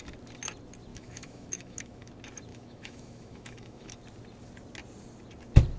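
Small metallic clicks and taps as a replacement thumb lock is fitted into an aluminium truck-camper compartment door. Near the end, the door shuts with one loud thump.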